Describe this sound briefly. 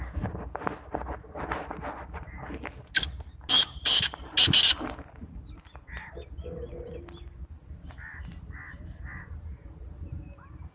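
Black francolin calling.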